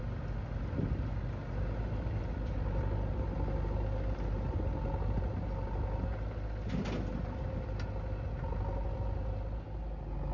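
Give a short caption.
Diesel engines of a JCB 3DX backhoe loader and a farm tractor running steadily close by, with a couple of sharp knocks.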